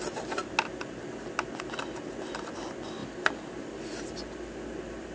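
A few small, sharp clicks and scrapes from a laptop DDR3 SO-DIMM RAM stick being handled and pushed into its memory slot, the sharpest about three seconds in, over a steady background hum.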